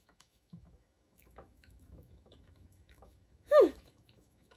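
A person chewing a bite of chicken: faint mouth clicks and small crunches. About four seconds in comes one short, loud vocal sound that falls in pitch.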